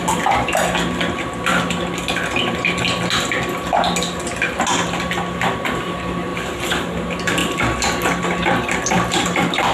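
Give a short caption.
A runny cake mixture of eggs, melted margarine, sugar and milk being whisked in a plastic bowl.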